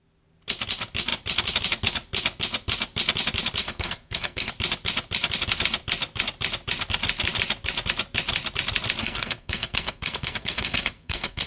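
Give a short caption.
Manual typewriter being typed on rapidly.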